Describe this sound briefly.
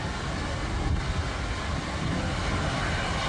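Tank steam locomotive hauling coaches at low speed: a steady rumble with occasional low thumps, growing louder as it approaches.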